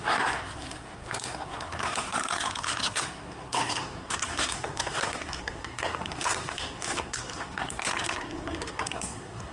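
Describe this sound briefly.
Stiff clear plastic blister packaging and its cardboard insert being opened and handled: irregular crackling, clicks and snaps of the plastic.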